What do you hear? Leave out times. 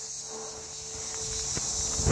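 Steady high insect chorus of crickets.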